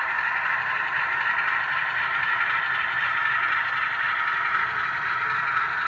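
Heljan model Class 47 diesel locomotive running out of the station with its coaches: a steady sound of its Sulzer diesel engine from the model's sound fitting, mixed with the rattle of its wheels on the track.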